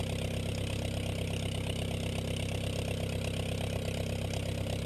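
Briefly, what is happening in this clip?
The Ryan STM's Menasco four-cylinder inverted inline air-cooled engine idling steadily on its first run in 35 years.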